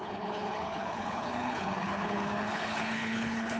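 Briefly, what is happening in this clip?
Škoda Fabia Rally2 car's turbocharged four-cylinder engine held at high revs as it approaches and passes close at speed, with gravel noise from the tyres.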